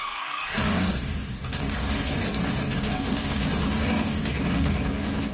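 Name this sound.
car engine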